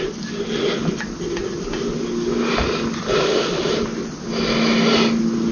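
Slow breathing close by, a soft breath roughly every two seconds, over a faint steady hum.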